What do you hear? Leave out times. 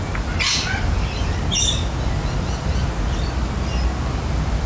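Garden birds chirping.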